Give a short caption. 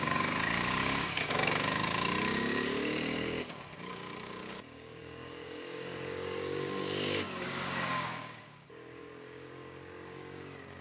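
1978 Honda Z50 Mini Trail's small four-stroke single-cylinder engine riding away and back: its pitch climbs through the gears, dropping at each shift.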